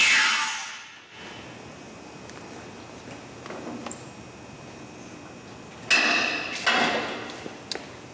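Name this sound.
compressed air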